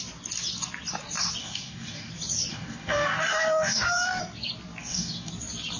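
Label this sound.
rooster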